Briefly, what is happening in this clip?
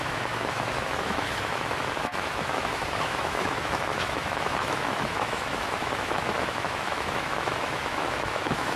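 Steady rain falling on grass and leaves, an even constant hiss with an occasional louder single drop.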